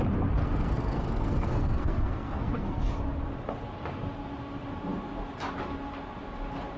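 Low-floor tram standing at a stop with its doors open. First a louder low rumble of street noise; then, about two and a half seconds in, the quieter cabin with a steady electrical hum from the tram's equipment, broken by a few light knocks and footsteps.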